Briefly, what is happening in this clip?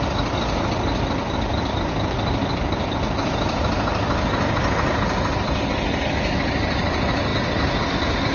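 Diesel engine of a logging truck idling steadily, a constant low rumble with no revving or other change.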